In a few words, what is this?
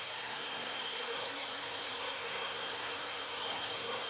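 vacuum cleaner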